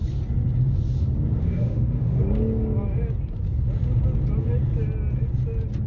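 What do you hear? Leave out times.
BMW M4 Competition's twin-turbo straight-six heard from inside the cabin, revving up and falling back in repeated surges as the rear-wheel-drive car is driven on snow, over a constant low rumble of tyres and road.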